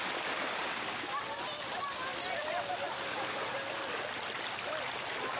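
Small sea waves splashing and lapping steadily. Faint distant voices call out between about one and three seconds in.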